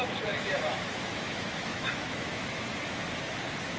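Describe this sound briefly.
Steady rushing roar of whitewater rapids.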